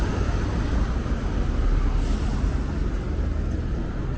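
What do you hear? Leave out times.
Street traffic on cobblestones: a city bus and cars driving past at low speed, a steady low rumble throughout.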